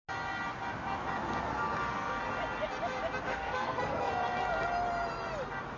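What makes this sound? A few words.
car horn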